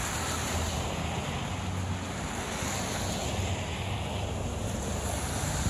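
Loud, steady rushing noise with a low rumble, from wind buffeting the camera's microphone in the rain. It cuts in abruptly and cuts off just as suddenly.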